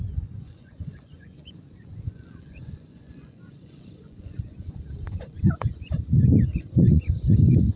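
Short high-pitched chirps repeating about twice a second, with fainter, lower peeping notes. From about five and a half seconds in, loud low rumbling bursts, like wind or handling noise on the microphone, take over and drown them out.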